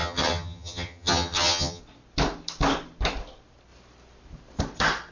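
Sharp knocks from a new vinyl replacement window being struck by hand to seat it in its frame. There are about a dozen knocks in three quick runs.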